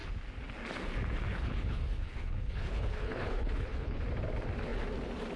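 Loud wind buffeting on the microphone: a dense, unsteady low rumble.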